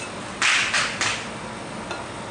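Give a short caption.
Metal spatula scraping and knocking on the frozen steel pan of a rolled-ice-cream cold plate.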